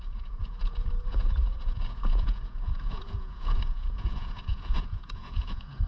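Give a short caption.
iScooter E9D electric scooter riding along: heavy wind rumble on the microphone under a steady whine.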